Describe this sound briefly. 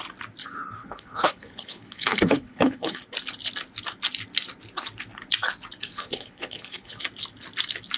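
Close-miked eating sounds.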